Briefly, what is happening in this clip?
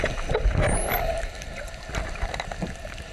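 Underwater sound heard through a GoPro housing, close to a Hawaiian spinner dolphin.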